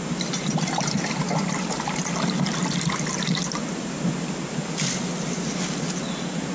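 Water poured from a plastic canteen into a steel canteen cup, trickling and splashing unevenly for the first few seconds. A light knock follows about five seconds in.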